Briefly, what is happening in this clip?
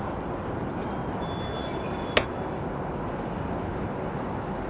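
Steady rumble of a train running along the line, heard from a distance.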